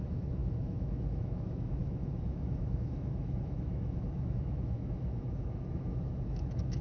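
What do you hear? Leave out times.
Steady low road and engine rumble of a car driving slowly, heard from inside the cabin.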